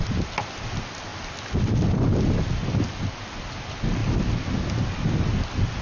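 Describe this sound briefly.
Wind buffeting the microphone in gusts.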